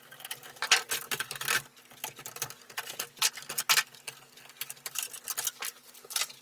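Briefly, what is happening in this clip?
Hands unplugging and pulling power cables inside an open PC tower case: a busy run of clicks, taps and rattles of plastic connectors and cables against the metal case.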